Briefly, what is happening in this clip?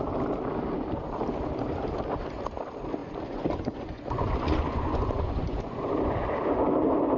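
Mountain bike riding on a dirt trail, heard from a handlebar camera: wind buffeting the microphone over the tyres rolling on the ground.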